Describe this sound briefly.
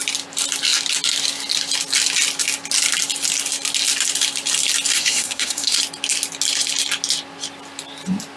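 Plastic parts packaging crinkling and rustling in the hands.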